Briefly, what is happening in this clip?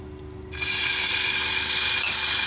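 Marinated chicken strips hitting hot oil in a nonstick frying pan: after a few faint clicks.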